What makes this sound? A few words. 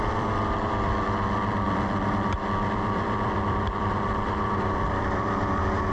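paramotor engine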